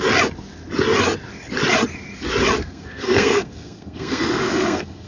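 Palette knife scraping paint off a painting surface in about six short rasping strokes, a little under a second apart, the last one longer; the artist is clearing away a study he judged not worth continuing.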